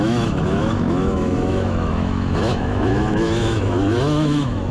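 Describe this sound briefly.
Yamaha YZ250 single-cylinder two-stroke dirt bike engine revving up and down again and again as it is ridden through corners and over jumps, heard up close from the bike with a heavy low rumble under it.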